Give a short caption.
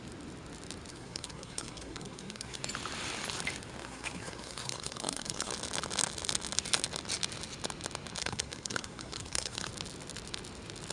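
Small fire of birch-bark tinder and dry kindling catching and crackling.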